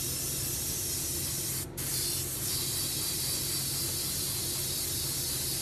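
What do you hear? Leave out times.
Airbrush spraying paint.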